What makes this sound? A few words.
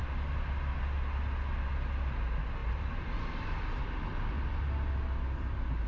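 car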